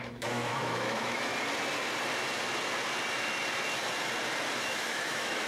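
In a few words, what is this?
leaf blower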